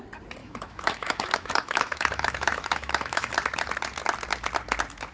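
A small group of people clapping, starting about a second in and dying away near the end.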